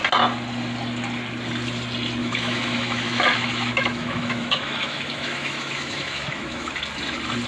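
Tap water running into a metal basin in a kitchen sink while shrimp are rinsed by hand, with a few sharp clatters of handling near the start and around two and a half to four and a half seconds in. A steady low hum runs underneath.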